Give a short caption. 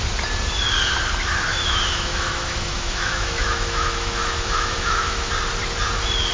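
Birds calling from the surrounding woods: short descending whistled notes repeated in pairs.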